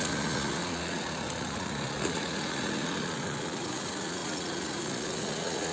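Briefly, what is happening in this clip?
Forklift engine running steadily, its pitch stepping up and down as the driver manoeuvres.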